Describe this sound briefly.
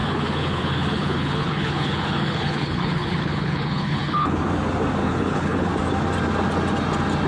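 Heavy diesel engine of earthmoving machinery running steadily at a constant pitch.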